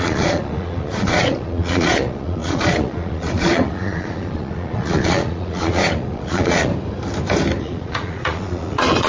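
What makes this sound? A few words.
scraping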